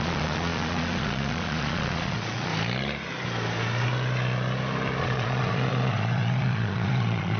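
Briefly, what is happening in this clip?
Land Rover Discovery engine running as the 4x4 edges down a steep mud bank and wades through a muddy water crossing.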